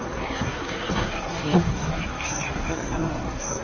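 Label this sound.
insect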